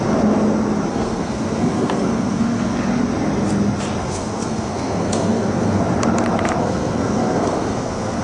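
A steady rumbling background noise with a low hum. Over it come small crisp clicks of haircutting scissors snipping wet hair, with a quick run of snips about six seconds in.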